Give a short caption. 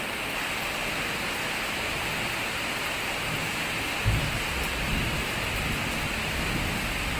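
Heavy tropical downpour, a steady hiss of rain on the road and roofs.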